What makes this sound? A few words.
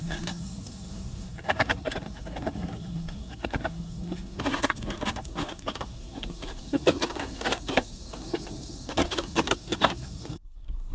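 hand tools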